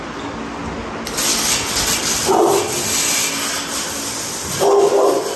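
An American bully dog barks twice, about two and a half seconds in and again near the end, over the steady hiss of a water hose spraying that cuts off shortly before the end.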